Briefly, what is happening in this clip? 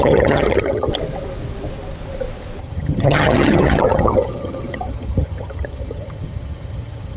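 Scuba diver's exhaled bubbles rushing out of the regulator underwater in separate breaths.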